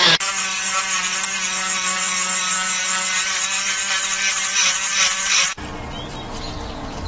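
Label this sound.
power tool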